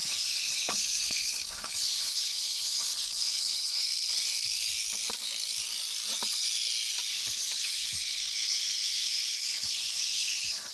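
Several rattlesnakes rattling at once, a continuous high buzz that swells and dips a little, with a few light clicks and knocks, the sharpest about half a second in.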